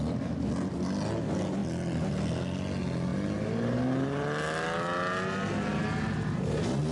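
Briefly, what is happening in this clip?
Lowered old Japanese cars with straight-pipe exhausts revving and pulling away one after another, the engine notes rising and falling in repeated blips.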